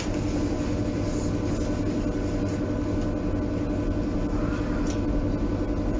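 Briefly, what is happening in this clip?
Berlin U-Bahn H97 train heard from inside the car while running: a steady rumble with a steady electric hum and scattered faint clicks.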